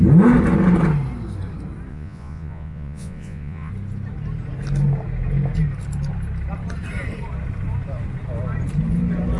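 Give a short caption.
Ferrari engine heard from inside the cabin, accelerating hard with its pitch climbing and dropping back at each gear change, over a heavy low road rumble.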